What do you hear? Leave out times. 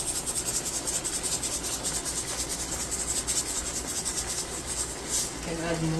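Hand-twisted grinder grinding Himalayan salt over a pan.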